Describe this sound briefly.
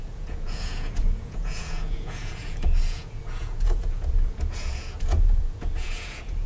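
Stylus nib scratching and tapping on a Huion pen tablet, faint short strokes spread through with a few light clicks.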